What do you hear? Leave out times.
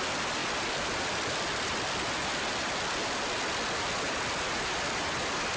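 Steady rushing wind noise on the onboard camera of a kart running at speed, with a faint steady whine underneath.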